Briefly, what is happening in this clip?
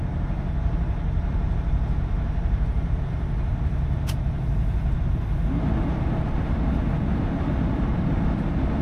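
Semi-truck driving on the highway: steady diesel engine drone and road noise heard from inside the cab.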